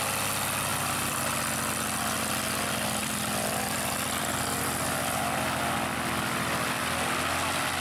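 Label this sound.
propeller plane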